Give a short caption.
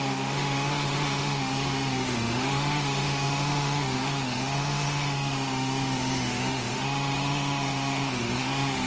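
Two small mini power tillers' engines running steadily as their rotary tines churn the soil, the engine pitch wavering slightly.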